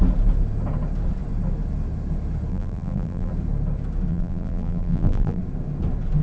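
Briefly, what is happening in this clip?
Busan Blue Line Park sky capsule rumbling steadily as it runs along its elevated rail track, with scattered knocks and rattles.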